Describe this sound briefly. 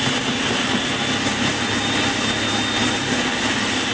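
Food processor running steadily on its chop setting, its blade chopping cauliflower florets into coarse crumbs, with a steady high whine over the motor's noise.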